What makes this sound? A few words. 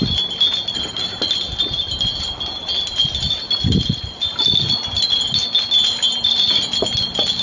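wind chime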